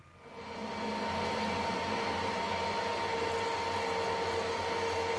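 Harrison 140 lathe spinning up about half a second in and then running steadily with a hum and a high tone, while a long 8.5 mm drill in the tailstock bores into a phosphor bronze rod. The machinist takes the drill for blunt.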